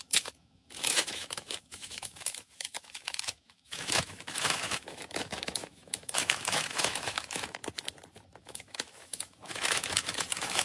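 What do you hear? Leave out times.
Plastic packaging bags crinkling and rustling as they are handled, in long spells of dense crackle broken by a few short pauses.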